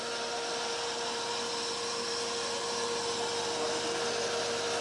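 A precision wafer dicing saw running: a steady whirring hiss with a constant whine beneath it, slowly growing louder.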